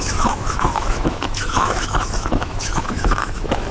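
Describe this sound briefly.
Shaved ice being crunched and chewed close to a clip-on microphone: a continuous run of crisp crackling bites and crunches.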